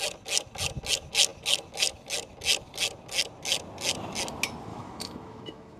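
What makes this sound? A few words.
wheel spindle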